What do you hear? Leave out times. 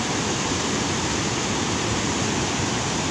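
Water pouring steadily over a concrete dam spillway and crashing into the churning pool below: an even, unbroken rush of falling water.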